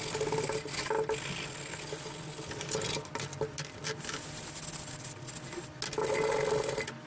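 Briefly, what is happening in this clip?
Yellow sponge rubbing and scrubbing a paste-coated copper sprayer tank, with sharp clicks and clinks of loose metal nuts and fittings in a plastic tray.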